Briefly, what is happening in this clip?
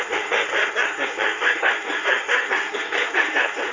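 Onboard sound system of an MTH HO model of the Pere Marquette 1225 2-8-4 Berkshire steam locomotive playing steady, rhythmic steam chuffing as the train runs, thin and without deep bass.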